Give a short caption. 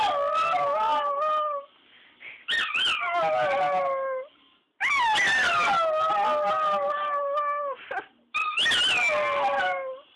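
A small dog howling: a series of long, wavering howls, several of which start high and slide down, with short breaks between them.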